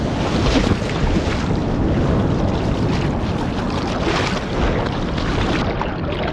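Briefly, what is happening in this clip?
Seawater rushing and splashing around a surfboard being paddled through choppy surf, with wind buffeting the microphone. A few louder splashes stand out over the steady rush.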